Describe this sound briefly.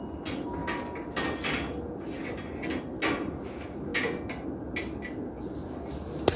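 Scattered clicks and knocks of hands working plastic wire connectors and fridge panel parts, and of the camera being handled, over a low steady hum.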